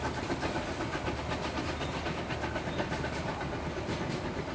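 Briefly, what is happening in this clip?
Narrow-gauge steam train of coaches rolling away over the track, its wheels clicking and clattering over the rail joints. The sound is loudest early and slowly fades as the train draws off.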